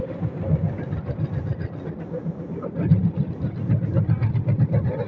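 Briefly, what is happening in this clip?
Bamboo train (norry) running along the rails: a steady low rumbling rattle with many quick clacks from the wheels and the bamboo platform.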